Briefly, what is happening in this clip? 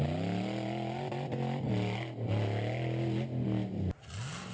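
Off-road buggy's engine revving hard in repeated bursts, its pitch rising and falling under load on a steep dirt climb.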